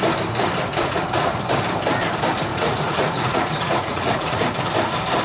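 Several rabbits munching fresh leafy greens close up: a rapid, continuous patter of crunching and nibbling.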